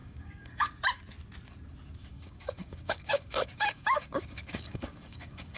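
Puppies whimpering and yipping in short, high squeaks: two about a second in, then a quick run of them between about three and four and a half seconds in.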